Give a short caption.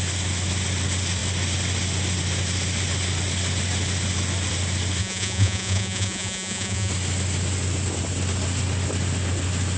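Steady low drone of a ferry's engines underway, with an even rush of wind and water over it.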